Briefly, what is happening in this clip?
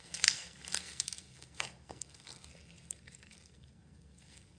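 Hands squeezing and kneading clear slime packed with foam beads and chopped plastic straw pieces: irregular clusters of sharp sticky clicks and pops, with brief quieter pauses between handfuls.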